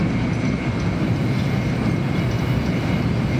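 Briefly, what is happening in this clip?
Shinkansen bullet train running at speed, heard from inside the passenger car: a steady low rumble with a faint high tone above it.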